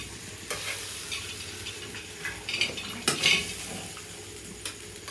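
Metal ladle stirring and scraping spice masala as it fries in oil in an iron wok, with a faint sizzle and a few sharp metal clinks.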